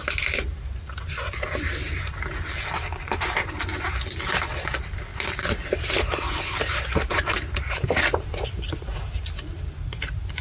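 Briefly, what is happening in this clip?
Paper stickers being peeled off their backing sheet, with crinkling paper and a few sharp ticks, and a sticker-book page being turned.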